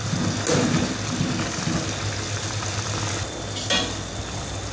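A spoon stirring vegetable soup in a stainless-steel pot over a soft simmering hiss, with two sharp clinks of the spoon against the metal pot, the first under a second in and the second, with a short ring, about four seconds in. A low steady hum runs underneath.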